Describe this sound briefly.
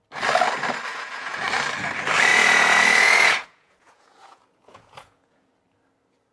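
Cordless reciprocating saw cutting through the wooden floor in several bursts, its motor whine dipping and recovering as the blade loads up.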